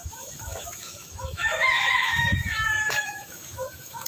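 A rooster crows once, a long call starting about one and a half seconds in and lasting nearly two seconds.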